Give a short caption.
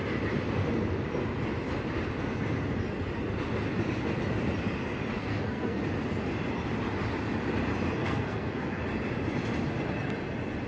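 Florida East Coast Railway intermodal freight cars rolling steadily across a steel deck railway bridge, a continuous rumble of wheels on rail.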